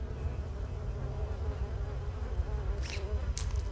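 Low buzzing drone with a wavering pitch over a steady deep rumble, with two brief hisses near the end.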